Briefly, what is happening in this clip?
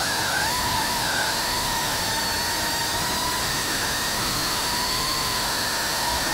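FPV racing quadcopter's electric motors and propellers whining loudly, recorded from the drone itself, over a constant rushing hiss of prop wash. The pitch holds roughly level but wavers up and down with throttle.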